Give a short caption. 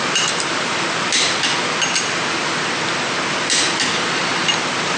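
Torque wrench on the ring-gear bolts of a 10-bolt differential carrier, worked bolt by bolt around the circle to about 65 ft-lb.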